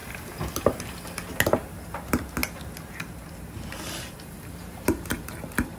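Metal spoon stirring thick tartar sauce in a glass measuring cup, clicking irregularly against the glass.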